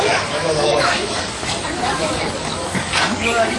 village close activity voices steps with soft distant traffic Uganda, Africa
steps, Africa, activity, village, close, voices, Uganda